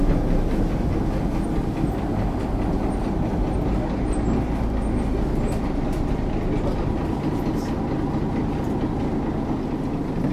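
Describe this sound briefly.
Interior sound of a 1971 Büssing DE double-decker bus under way: its diesel engine running with a steady low rumble while the body and door fittings rattle.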